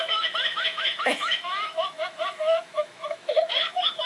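Light-up Halloween cat figurine playing its recorded laugh through its small speaker: a high-pitched, rapid run of giggling 'ha-ha-ha' syllables, with a sharp click about a second in.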